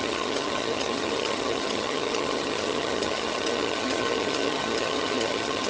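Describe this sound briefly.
Chinese 5 kW planar-style diesel air heater running: a steady whir from its fan and burner, its pitch drifting slightly, with a fast, even ticking typical of the fuel dosing pump.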